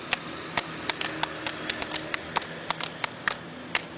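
Sparse, uneven clapping from a small audience, a few people applauding, over a steady low hum.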